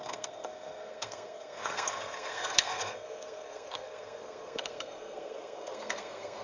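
Sony HSR-1 DV tape mechanism taking in a DVCAM cassette: clicks as the cassette goes in, a short motor whir with clicking about one and a half seconds in as the loader draws it down, then scattered light clicks. The cooling fan hums steadily underneath.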